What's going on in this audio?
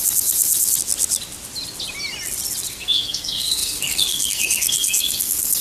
Soundscapes > Nature
Morvan Grillons juin25 2
Quiet summer forest ambiance near Morvan, Bourgogne, France. Close recording of cicadas / crickets and some birds : blackcap, eurasian linnet, chiffchaff. Some light wind and a few bees. 2 x EM272 mics in a kind of AB stereo July 2025
insects, crickets, nature, birds, grillons, field-recording, morvan, orthoptera, summer, forest, cicadas